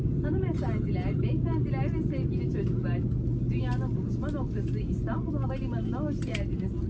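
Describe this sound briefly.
Airliner cabin noise during the landing rollout.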